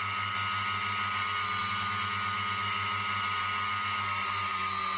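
Quadcopter's electric motors and propellers whining steadily, heard close up through the onboard GoPro. The pitch eases slightly lower about four seconds in.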